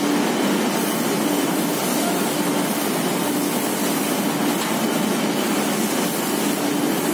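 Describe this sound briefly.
Cotton-waste recycling machines running: a steady, loud mechanical din of the opening and cleaning line with its blower fans and belt drives.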